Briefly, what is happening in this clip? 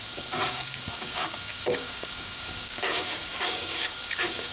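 Mushroom-stem and wheat-gluten pieces sizzling faintly in a nonstick frying pan, with scattered scrapes and taps of a wooden spatula pushing and turning them.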